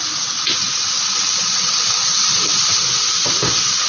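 Broccoli, cauliflower and red chili sizzling steadily in a frying pan. A sharp click comes about a second in and two quick knocks near the end, from the wooden spatula against the pan.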